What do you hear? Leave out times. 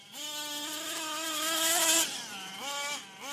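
Nitro RC car's small glow engine revving up and down in repeated bursts as it is driven, the pitch climbing and falling with the throttle.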